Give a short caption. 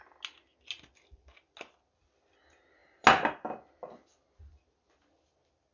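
Kitchen utensils clinking and knocking: a metal tablespoon against a ceramic bowl and set down on a wooden cutting board. It is a string of separate sharp clinks.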